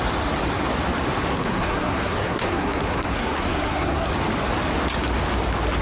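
Skewered meat sizzling on a small wire grill over a fire, a steady hiss with sharp pops and crackles scattered through.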